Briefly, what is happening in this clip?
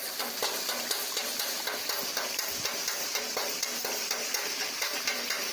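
A homemade water-wheel rat and bird scarer: water from a pipe splashes steadily onto a small paddle wheel.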